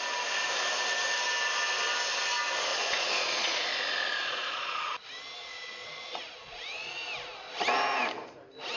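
A corded circular saw running through a wooden board, its pitch sliding down as it winds down. After a sudden change it gives way to a cordless drill/driver whirring against the wood, first steadily and then in three short trigger pulses that rise and fall in pitch.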